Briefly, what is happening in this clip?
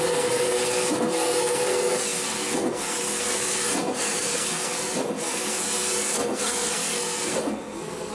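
Eco-solvent wide-format printer running.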